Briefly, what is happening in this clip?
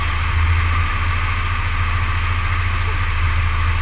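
Rental go-karts idling while held on the starting grid.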